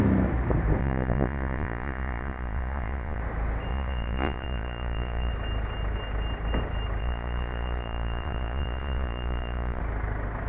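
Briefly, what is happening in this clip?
1967 MGB's 1.8-litre four-cylinder engine running steadily with traffic noise around it.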